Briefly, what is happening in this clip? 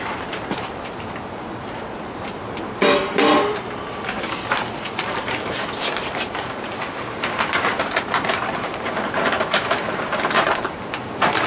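A plastic bag of sphagnum peat moss crinkles as it is handled.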